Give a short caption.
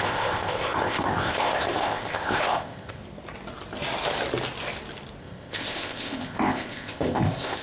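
Plastic packaging rustling and crinkling, with irregular clicks and knocks of plastic parts and cardboard being handled as items are lifted out of a box.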